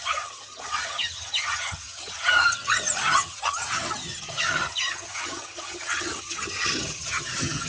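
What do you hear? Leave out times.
Milk squirting into a steel pail as a water buffalo is milked by hand: a steady run of repeated short squirts, one after another.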